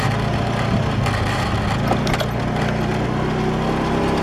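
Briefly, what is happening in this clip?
Small motorcycle engine running at low speed.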